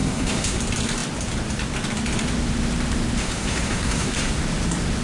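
Typing on a computer keyboard: a run of irregular keystroke clicks, over a steady low hum.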